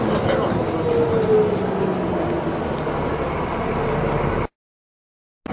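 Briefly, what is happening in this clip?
Interior sound of an Alexander Dennis Enviro400 double-decker bus on the move: a steady engine and drivetrain drone with a high whine that falls away as the bus slows.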